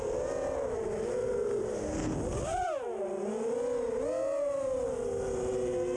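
Electric motors and propellers of a 6S FPV racing quadcopter whining as heard from its onboard camera, the pitch wavering with the throttle, swooping up sharply about two and a half seconds in, then dropping and settling lower and steadier. A rush of wind noise runs under it until about two and a half seconds in. The quad's motors twitch, which the pilot puts down to ESC or motor trouble.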